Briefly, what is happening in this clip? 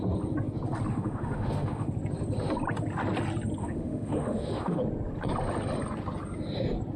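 Water splashing and sloshing against the hull of a small wooden boat.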